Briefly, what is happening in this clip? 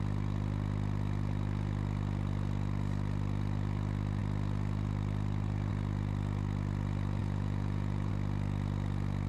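Tractor engine running at a steady, unchanging speed, loud and continuous.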